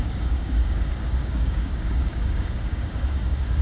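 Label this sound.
diesel locomotive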